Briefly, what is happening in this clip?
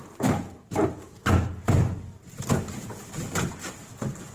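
Cardboard box and packaging being torn and pulled apart by hand: an irregular string of short rips, crackles and knocks.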